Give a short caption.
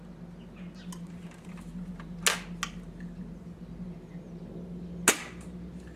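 BSA Meteor Mk V break-barrel spring air rifle being handled and cocked.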